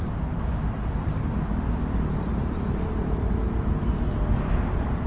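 Insects buzzing at a high pitch over a low wind rumble on the microphone, with a few short chirps in the second half.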